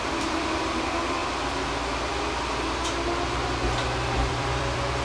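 Steady running noise inside an Amagi Railway diesel railcar on the move: an even drone of engine and wheels, with a few faint clicks from the track.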